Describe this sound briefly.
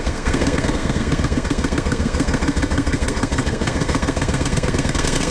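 Motorcycle engine running on a ride.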